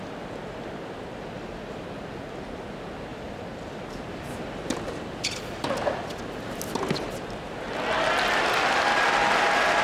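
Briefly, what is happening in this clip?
Tennis stadium crowd murmur.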